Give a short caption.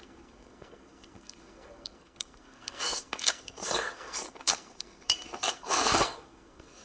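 Close-miked mouth sounds of a person eating.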